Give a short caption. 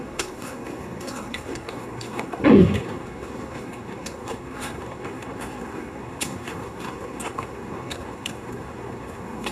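Close-miked eating by hand: chewing and mouth sounds of rice and chicken curry, with many small clicks of fingers and food against a metal plate.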